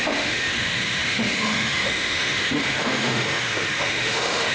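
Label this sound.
steam locomotive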